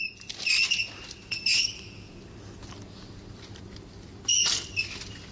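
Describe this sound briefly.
Metal folding ironing board squeaking and clattering as its legs are opened and it is set up and leaned on.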